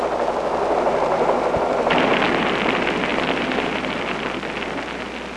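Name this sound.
wildfire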